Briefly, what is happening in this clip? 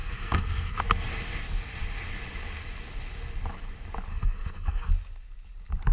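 Wind rushing over a helmet-mounted microphone and tyre noise from a fast electric bike on a wet, muddy dirt track.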